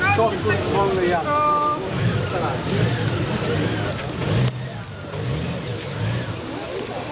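Honda Gold Wing GL1800's flat-six engine running at low speed as the motorcycle is ridden slowly through a cone course, with people talking nearby. A short steady tone sounds about one and a half seconds in.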